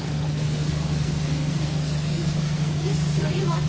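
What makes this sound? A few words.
machine hum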